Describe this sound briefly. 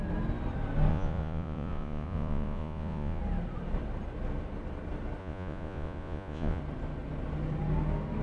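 City bus heard from inside the passenger cabin: diesel engine and drivetrain running with a steady low hum.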